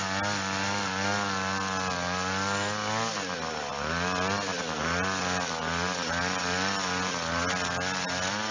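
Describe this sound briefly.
25cc gas string trimmer running at high throttle while cutting grass. Its engine note dips and recovers several times as the line meets the grass.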